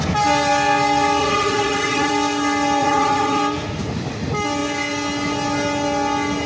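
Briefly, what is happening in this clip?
Twin ALCO WDG3A diesel locomotives sound their horns as they pass: a short blast.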